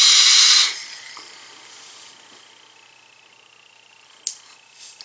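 A hit on a Freemax Scylla sub-ohm vape tank: a loud airy hiss that starts suddenly, lasts about a second and a half, then fades. A faint click comes near the end.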